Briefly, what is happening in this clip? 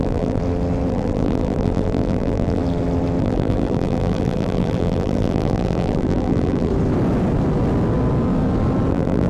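Tuned single-cylinder motorcycle engines held wide open at steady high revs, with heavy wind rush on the microphone.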